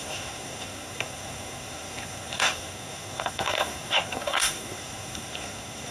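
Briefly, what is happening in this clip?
A laptop DDR3 SODIMM RAM module being pushed into its slot and pressed down until the slot's retention clips snap it in place: a few light clicks.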